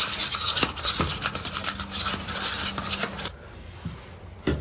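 A small stick stirring tinted paint in a paper cup, with rapid scraping strokes against the cup as the colour is mixed. The strokes stop about three and a half seconds in, and a single soft thump follows near the end.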